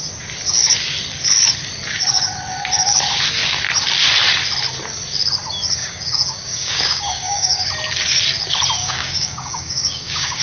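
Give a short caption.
Insects chirping.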